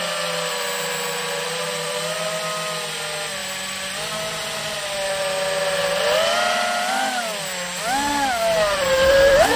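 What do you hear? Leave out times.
Apex FPV quadcopter's brushless motors and propellers whining in flight.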